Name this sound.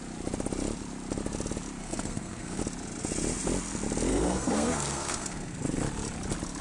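motorcycle engine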